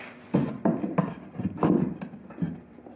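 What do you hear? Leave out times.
Loose painted wooden panel being handled and set in place inside a plywood boat hull.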